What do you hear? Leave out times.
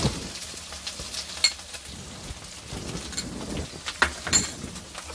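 Potatoes, onion and spices frying in oil in a metal kadai: a steady sizzle with a few sharp metallic clinks.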